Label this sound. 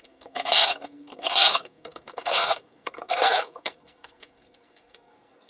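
cordless drill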